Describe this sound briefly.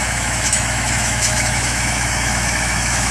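Goldoni Aster 45 compact tractor running steadily under load while driving its PTO flail mower, the Sicma TE 160, whose spinning rotor shreds grass and adds a hiss over the engine drone.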